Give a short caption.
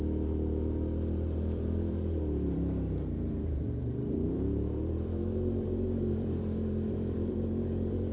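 Polaris RZR Turbo side-by-side engine running under load on a dirt trail, revving up and down with the throttle over a deep steady drone.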